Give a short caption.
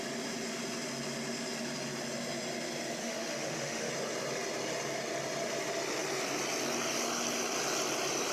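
Kretor 15-litre stainless-steel tilting industrial blender running steadily, its blade whirling a batch of papaya into a liquid vortex: a constant motor hum.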